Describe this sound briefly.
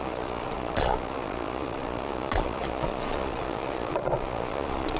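Knife cutting through an orange on a wooden board.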